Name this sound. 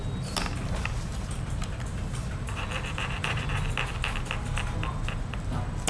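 pen on paper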